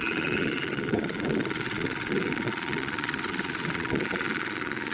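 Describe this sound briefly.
Kubota ZT155 walking tractor's single-cylinder diesel engine running steadily with a rapid knocking beat, working under load as the rice-laden tractor struggles through deep mud.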